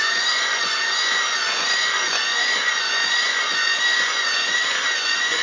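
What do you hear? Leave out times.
Electric motor of an RC tipper truck's tipping mechanism whining steadily as it turns a threaded spindle and linkage that raise the tipper body.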